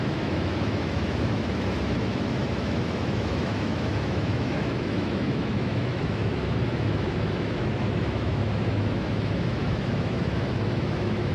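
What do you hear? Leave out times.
Cotton ginning plant machinery running: a loud, steady mechanical din with no let-up.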